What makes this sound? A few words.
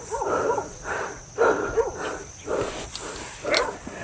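animal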